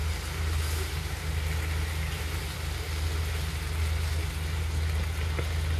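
Pork-loin-wrapped eggplant rolls sizzling steadily in a frying pan, over a steady low hum.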